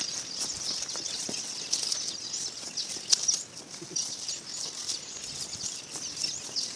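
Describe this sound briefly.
Dry peanut plants rustling and crackling as they are pulled up by hand from dry soil, with many short clicks and snaps, over a steady high-pitched background chorus.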